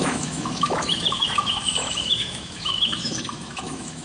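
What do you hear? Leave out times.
Short, bird-like chirps repeating over a faint wash of noise.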